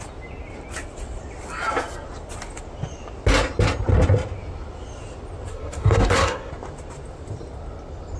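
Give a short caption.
A handful of scattered knocks and thunks from objects being handled.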